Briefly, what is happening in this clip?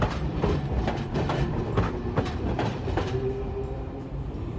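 Hiroden 700-series streetcar rolling past close by, its wheels clacking over rail joints and the junction crossings in a quick run of sharp clicks over a steady rumble.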